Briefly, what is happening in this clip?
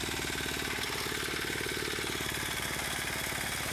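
Reaper binder's small engine running steadily.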